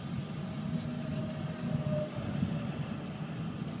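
Steady road and engine rumble inside a car's cabin at motorway speed.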